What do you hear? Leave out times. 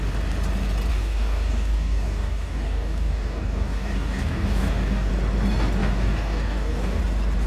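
Passenger carriages of a departing locomotive-hauled train rolling past close by, wheels rumbling and clicking steadily over the rails and points.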